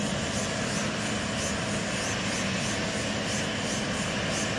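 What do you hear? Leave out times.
Boeing 777 twin jet engines running as the airliner rolls along the runway: a steady jet rumble with a faint high whine that comes and goes.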